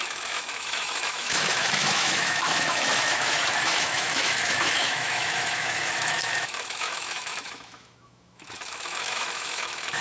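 Bicycle chain, sprocket and ratcheting hub of a pedal-powered circular saw, clattering with quick ratchet clicks as the spinning blade cuts into a tomato. The sound grows louder about one and a half seconds in, then cuts out briefly about eight seconds in.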